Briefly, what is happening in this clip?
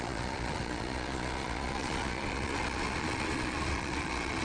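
Scania K360IB coach's rear-mounted diesel engine pulling away and passing close by.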